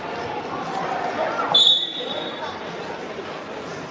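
A single high-pitched signal tone, just under a second long, sounds about two seconds in, marking the end of the first wrestling period, over steady crowd chatter in a large gym hall.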